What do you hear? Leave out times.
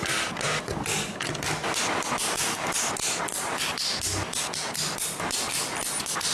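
Plastic LEGO bricks handled and pressed together by hand: a close, rapid run of sharp clicks and small knocks as pieces snap onto studs and rattle against each other.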